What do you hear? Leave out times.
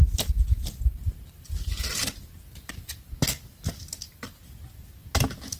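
Dry wooden branches being handled for firewood.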